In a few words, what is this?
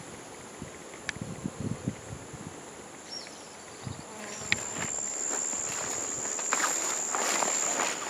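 insects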